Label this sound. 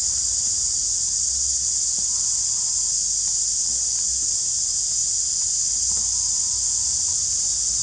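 insects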